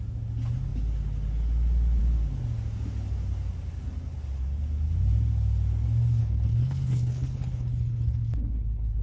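2024 Ram Power Wagon's 6.4-litre HEMI V8, with a Magnaflow muffler, running in a low rumble as the truck crawls out of a creek crossing and up a rocky trail, heard from inside the cab. It swells louder about four and a half seconds in.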